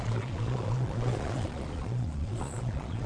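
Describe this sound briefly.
A motorboat engine's steady hum over wind and small waves washing on the shore.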